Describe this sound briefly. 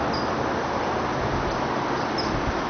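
Small birds chirping: short, high chirps scattered irregularly over a steady background noise, with a few soft low thumps.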